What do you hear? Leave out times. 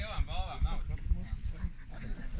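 Wind buffeting the microphone in gusts.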